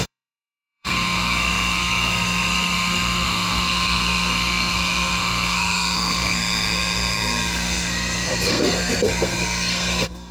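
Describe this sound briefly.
Electric tattoo machine buzzing steadily as it runs, in two long stretches split by a brief cut. Each stretch ends with a short, sharp louder sound.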